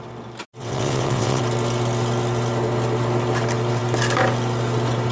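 Benchtop drill press motor running with a steady hum, which starts after a momentary dropout about half a second in. A short tick about four and a half seconds in.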